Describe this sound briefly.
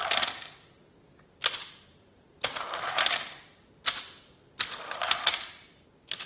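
Steel marbles rattling and clattering through stacked 3D-printed plastic ramps and spilling onto a wooden workbench. It starts as separate clicks and short runs of a few balls.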